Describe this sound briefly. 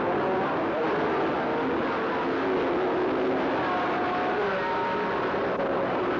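A pack of Can-Am Group 7 sports racing cars with big, highly modified American engines running at race speed. It is a steady, dense engine sound with several engine pitches overlapping and gliding as cars go by.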